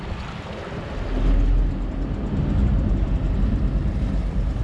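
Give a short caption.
A motor boat's engines running.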